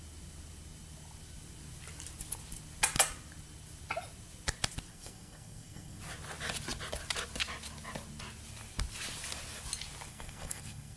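A puppy panting and moving about close to the microphone, with scattered clicks and a knock about eight and a half seconds in, over a steady low hum.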